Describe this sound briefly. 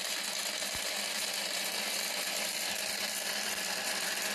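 24 V battery-powered DC mixer grinder running at speed with its small stainless-steel jar, grinding a dry ingredient to powder: a loud, steady whirr over a low hum.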